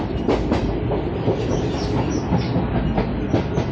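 Passenger train running, a steady rumble of the coach with its wheels clacking irregularly over the rail joints.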